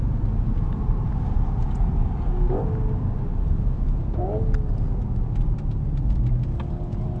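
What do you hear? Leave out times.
Porsche Cayenne Turbo's twin-turbo V8 heard from inside the cabin at circuit speed, over heavy road and tyre noise.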